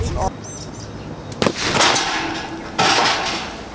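Low-impact micro explosive charges blasting rock: a sharp crack about one and a half seconds in, followed by two loud noisy bursts that each fade away over about a second.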